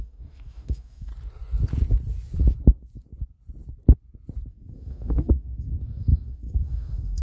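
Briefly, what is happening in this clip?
Low rumbling with irregular thumps from wind buffeting the phone's microphone, with a few faint bird chirps.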